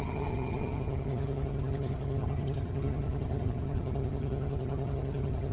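A steady low hum, with a fainter steady tone above it and no distinct sounds standing out.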